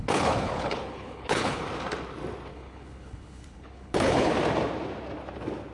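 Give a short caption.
Aerial firecrackers bursting overhead: five loud bangs.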